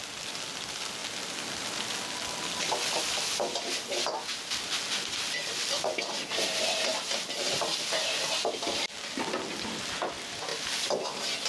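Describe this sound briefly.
Food sizzling in a wok, with the metal ladle scraping and clanking against the pan in irregular strokes.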